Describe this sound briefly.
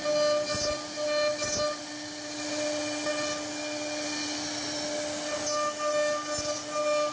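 CNC router spindle running with a steady, high whine while its router bit cuts into a wooden panel. Over the whine, the noise of the cutting rises and falls as the bit moves through the wood.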